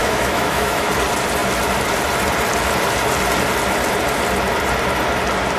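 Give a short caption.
Pot of vegetable broth simmering on the hob: a steady bubbling and fizzing with a low hum underneath.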